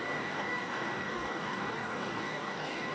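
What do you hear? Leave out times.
Bosch food processor motor driving its citrus-press attachment while a lemon half is pressed onto the spinning reamer cone. It makes a steady, loud whirr with a constant high-pitched whine.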